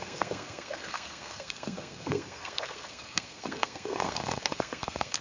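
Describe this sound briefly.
Paddling a small boat on a river: irregular water splashes and drips from paddle strokes.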